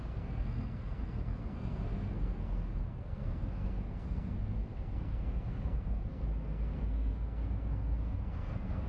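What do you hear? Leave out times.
Diesel city buses running close by as they pull in and out of the terminal, a steady low engine rumble, with a few short air-brake hisses.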